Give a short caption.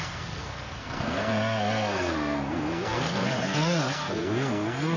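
Youth dirt bike engines revving up and down through a tight turn, the pitch rising and falling over and over as the throttle is worked.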